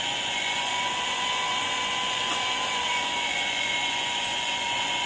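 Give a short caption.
Steady whir and hiss with a thin, constant high tone from an infrared BGA rework station running while it reflows a MacBook Pro's Nvidia GPU.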